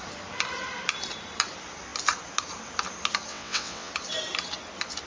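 A metal spoon clicking and scraping against a ceramic bowl as the last of a custard mixture is scraped out into a pan of milk. The clicks are sharp and irregular, a few ringing briefly about half a second in, over a steady low hiss.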